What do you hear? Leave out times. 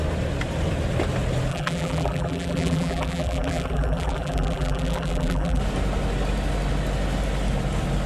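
Isuzu Elf microbus's diesel engine running under way, heard from inside the cabin with road noise.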